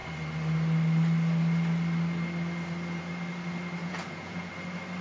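Steady cabin hum inside a Boeing 777-300ER airliner: a constant low drone from the air conditioning and engines with a thin, steady high whine over it. One faint click about four seconds in.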